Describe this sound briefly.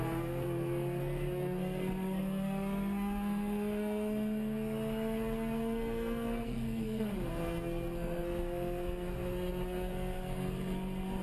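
Ford Focus race car's four-cylinder engine heard from inside its cabin under hard acceleration.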